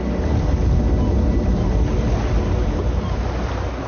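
Sea surf: a steady rush of waves with a deep rumble underneath.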